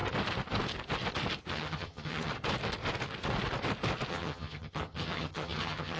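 Wind buffeting a microphone held out of a moving express train's window, in irregular gusts over the train's running noise on the track.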